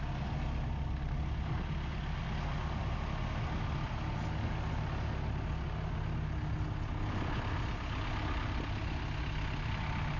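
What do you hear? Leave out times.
Heavy diesel engine running steadily with a deep hum, its note shifting slightly a few times.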